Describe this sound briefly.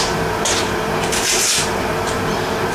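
Small kitchen knife peeling an onion: short, irregular scrapes and rustles as the dry, papery skin is cut and pulled away. A faint steady hum runs underneath.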